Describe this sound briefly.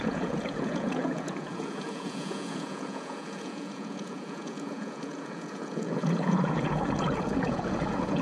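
Scuba diver's breathing heard underwater.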